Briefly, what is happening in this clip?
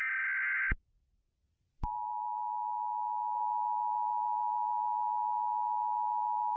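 Emergency Alert System tones.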